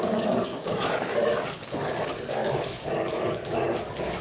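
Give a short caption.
Several dogs barking and yipping as they play.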